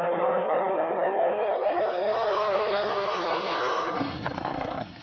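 Steady roar of a rocket engine on a film soundtrack, a spaceship in flight just after launch. Near the end it cuts to a short buzzing tone, then drops away.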